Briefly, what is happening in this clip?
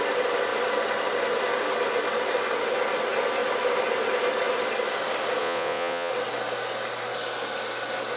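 Horizontal metal-cutting bandsaw running, its blade sawing through a steel grade 8 bolt bar with a steady motor hum and cutting noise.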